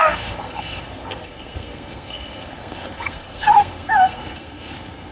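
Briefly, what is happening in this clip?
Hunting beagles giving tongue.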